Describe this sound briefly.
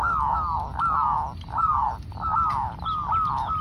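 Zebra dove cooing.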